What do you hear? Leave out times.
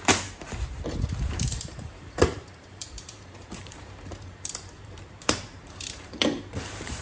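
A cardboard parcel wrapped in clear packing tape being cut open with a box cutter and handled on a wooden table: crinkling and slitting of the tape and cardboard, with several sharp knocks as the box is tipped and set down.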